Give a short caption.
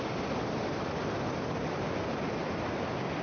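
Ocean waves breaking and washing up a sandy beach: a steady rush of surf.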